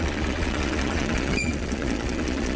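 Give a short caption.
Mahindra SX backhoe loader's diesel engine running steadily as the machine digs soil and swings its loaded bucket, with a few brief knocks along the way.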